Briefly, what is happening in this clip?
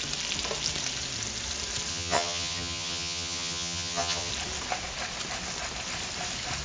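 Seasoned cobia medallions frying in hot oil in a skillet: a steady sizzle with a few sharp pops scattered through it.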